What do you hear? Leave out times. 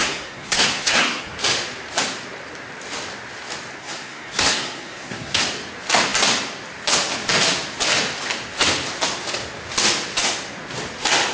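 Bunches of leafy branches beating and swishing on a wet, leaf-strewn stage floor.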